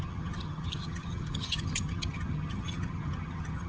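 Small clicks and light rattles of handheld pocket tools being handled, with a few sharp ticks a little before the middle, over a steady low hum.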